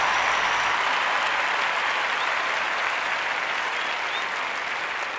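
Crowd applause, a dense steady clapping that slowly fades out.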